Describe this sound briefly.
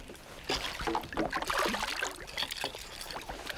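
Water splashing and sloshing beside a boat as a hooked pike is grabbed by hand at the surface and worked free of the lure.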